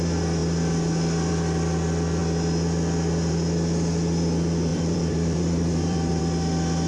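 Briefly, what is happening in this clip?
Yanmar compact tractor's diesel engine running steadily under the seat as the machine is driven, with a thin whine that comes and goes above the engine note.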